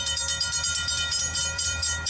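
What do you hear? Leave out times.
Griswold mechanical level-crossing bells start up suddenly and ring on with rapid, even strokes, the crossing's warning that a train is approaching.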